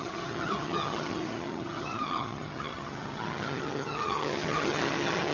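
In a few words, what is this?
ocean waves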